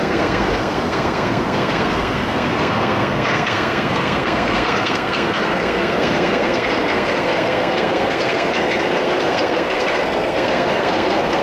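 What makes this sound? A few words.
subway train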